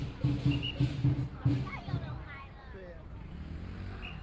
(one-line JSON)
{"title": "Lixin Rd., Yilan City 中正里 - Festival", "date": "2014-07-26 20:33:00", "description": "Road corner, Festival, Traffic Sound\nSony PCM D50+ Soundman OKM II", "latitude": "24.76", "longitude": "121.75", "altitude": "18", "timezone": "Asia/Taipei"}